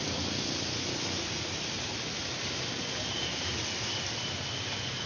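Steady outdoor background noise: a low rumble under an even hiss, with a faint high thin tone from about three seconds in.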